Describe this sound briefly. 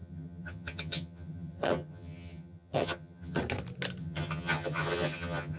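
Plastic markers being handled and swapped: sharp plastic clicks.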